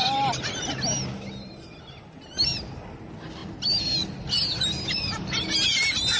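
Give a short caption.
A large flock of gulls calling.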